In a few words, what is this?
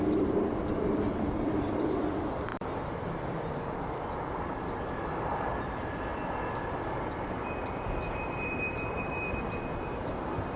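diesel locomotive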